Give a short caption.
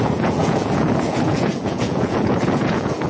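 Train running along the track, heard from inside a carriage at the window: a steady rumble with a dense rattle and clicking of wheels on rails.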